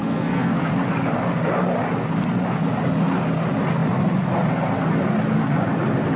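Steady, even drone of a P-61 Black Widow's twin Pratt & Whitney R-2800 radial engines in level flight, a low hum under a hiss of noise.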